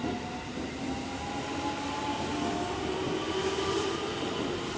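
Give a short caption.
JR West 223 series 2000 electric train with a Mitsubishi IGBT three-level VVVF inverter pulling away from a station. The inverter whine climbs in several rising tones, the so-called tornado type, and grows louder with wheel and rail noise as the cars accelerate past.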